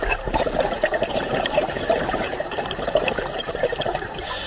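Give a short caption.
Underwater sound from a freedive.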